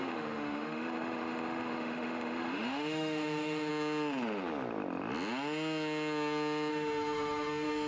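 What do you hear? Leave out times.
Irvine 20 model diesel engine, unsilenced, driving a 10x6 propeller on a test stand. It runs at high speed, around 9,000 rpm, and is throttled down and back up several times.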